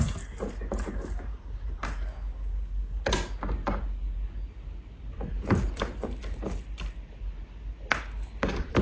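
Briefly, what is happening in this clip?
A cat playing on a plush cat tree, batting the pom-pom toy that hangs on a string: irregular bursts of light jingling and clicking, with a few sharper knocks as it moves about and climbs.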